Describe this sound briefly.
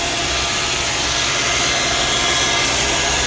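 Robot vacuum running as it drives across a wooden floor: a steady motor whir and hiss with several high whining tones, and irregular low knocks and rumbles underneath.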